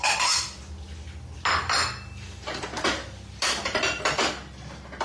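Dishes and cutlery clinking and knocking together in a short run of separate strikes, a second or two apart, as food is dished out.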